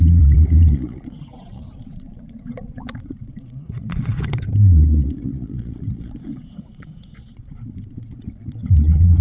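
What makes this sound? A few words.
water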